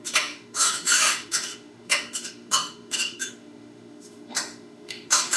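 Wire whisk beating a milk mixture in an enamel pot, in short, uneven strokes about two a second with brief pauses between them.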